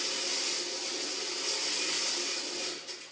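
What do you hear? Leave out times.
Electric target-carrier motor of a shooting-range lane running as the target travels along its track.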